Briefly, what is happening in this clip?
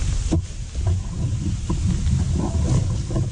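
Wind buffeting the camera microphone, a steady low rumble, with a few sharp clicks and light rustling from handling the fishing pole.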